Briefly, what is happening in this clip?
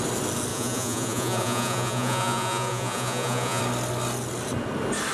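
CNC oscillating-knife cutting machine with router spindle running: a steady mechanical hum and hiss with a couple of low held tones underneath.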